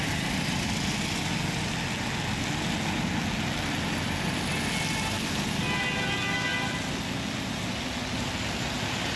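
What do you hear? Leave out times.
Heavy Volvo trucks' diesel engines running steadily as they crawl along under oversized loads.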